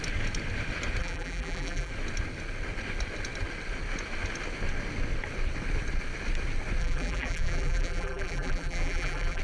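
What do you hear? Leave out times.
Fat bike rolling over a packed snow trail.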